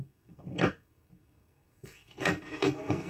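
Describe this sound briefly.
3D-printed marble PLA bridge pieces knocking and sliding against each other as they are handled and lifted off the model: a few sharp clicks.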